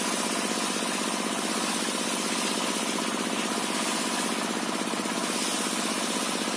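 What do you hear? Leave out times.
Homemade table-mounted circular saw ripping a log lengthwise: the large blade cuts through the wood over a steady loud drone from the saw's drive.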